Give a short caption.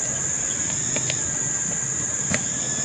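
Steady high-pitched drone of crickets and other insects.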